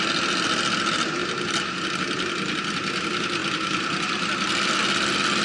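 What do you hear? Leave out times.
Motorcycle engine heard from on board while riding.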